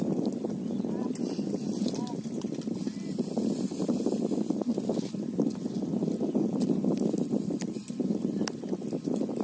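Hands sloshing and splashing through shallow muddy water as a man gropes for fish, with a few sharper splashes near the end.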